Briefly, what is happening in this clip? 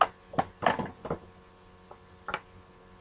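C batteries clicking and knocking against one another as a row of them is pushed together end to end.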